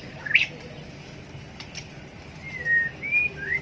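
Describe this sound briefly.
Caged white-rumped shamas (murai batu) calling in about five short bursts of quick whistled chirps that slide up and down, with scattered sharp clicks and taps between them.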